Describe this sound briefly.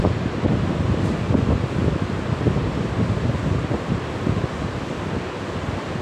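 Steady low rumbling noise with a few faint clicks, and no speech.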